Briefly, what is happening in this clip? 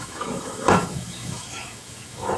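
Crinkle cutter knocking and scraping against a metal slotted soap-cutting box while a loaf of soap is sliced into bars: about ten separate, irregularly spaced metallic clanks, several with a short ring.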